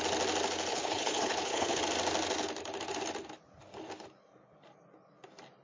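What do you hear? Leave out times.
Usha Stitch Magic electric sewing machine running at speed, stitching a dense decorative embroidery pattern.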